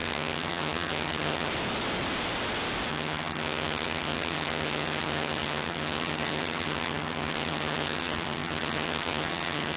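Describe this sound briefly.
Loud, steady rush of airflow and propeller noise on the onboard camera of a ParkZone T-28 Trojan electric RC plane in flight, with a faint steady hum underneath.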